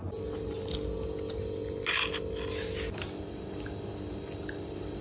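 A cricket trilling steadily at a high pitch, with a faint low hum underneath. A short knock comes about one and a half seconds in.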